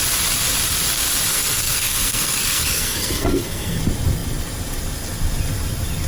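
Diced potatoes and onion sizzling steadily in oil in a frying pan. A glass pan lid is set down on the pan about three and a half seconds in, with a brief knock.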